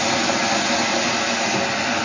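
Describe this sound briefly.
Ground fountain firework (anar) spraying sparks with a loud, steady hiss.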